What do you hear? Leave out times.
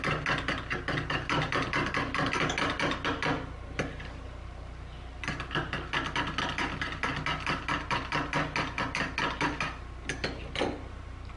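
Metal spoon clinking rapidly against a small glass bowl while stirring a thick, creamy mixture, in two quick spells with a short break between.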